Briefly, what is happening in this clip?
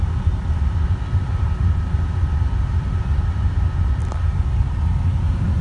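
Steady low rumble of a truck's engine and tyres, heard from inside its cab while driving.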